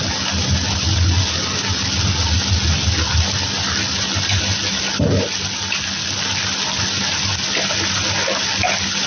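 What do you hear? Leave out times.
Metal spatula scraping and clinking against a wok while sambal chilli paste fries with a steady sizzle.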